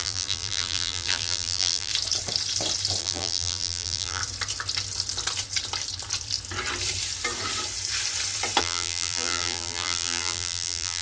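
Hot oil sizzling and crackling around two whole boiled eggs frying in a kadai, the sizzle growing brighter about seven seconds in. Near the end a spatula moves the eggs in the pan.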